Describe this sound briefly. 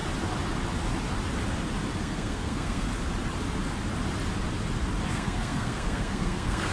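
Indoor swimming pool ambience: a steady wash of noise from swimmers splashing through the water in the lanes.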